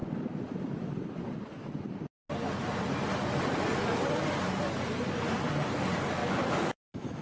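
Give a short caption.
Wind and sea noise aboard a frigate at sea.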